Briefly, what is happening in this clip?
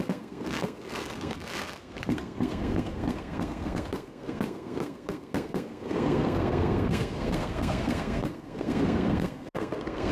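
Aerial consumer fireworks going off overhead.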